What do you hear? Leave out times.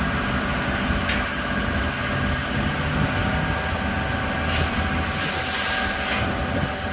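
Honda Vario 160 scooter's single-cylinder engine idling steadily with the bike on its stand, a few light clicks and knocks over it.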